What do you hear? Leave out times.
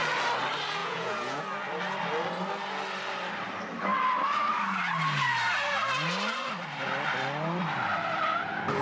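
Drift cars sliding past one after another, engines revving up and down through the corners over screeching tyres.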